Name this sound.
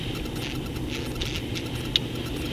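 motor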